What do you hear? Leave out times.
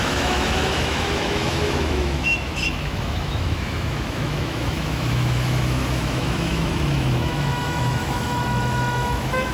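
Steady low rumble of an Airbus A330-200F freighter's jet engines as it climbs away overhead, mixed with street traffic. A few short horn beeps sound.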